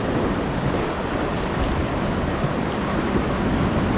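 Surf washing steadily onto the beach, with wind buffeting the microphone.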